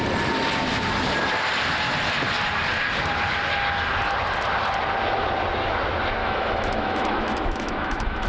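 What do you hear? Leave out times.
Airbus A321neo's turbofan engines at takeoff thrust through the takeoff roll and lift-off: a dense jet roar with a steady high whine that drops in pitch as the airliner passes.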